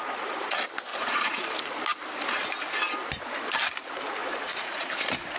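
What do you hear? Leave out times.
Hand digging with a hoe and shovel in stony clay soil: irregular sharp strikes of the metal blades into earth and against rocks, with scraping between them.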